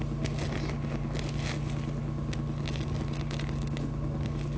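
Fingers scratching and rubbing the fluffy fur of a plush toy owl close to the microphone, an irregular crackly scratching over a low steady hum.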